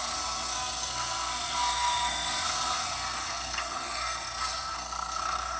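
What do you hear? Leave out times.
Benchtop disc sander running with a steady motor hum while a wooden lure blank is pressed against the spinning sanding disc.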